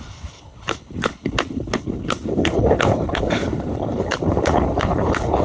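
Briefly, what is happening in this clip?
Batoning: a wooden baton knocks repeatedly on the spine of a QSP Bison bushcraft knife with a 4.3 mm thick D2 blade, driving it through a small stick of wood.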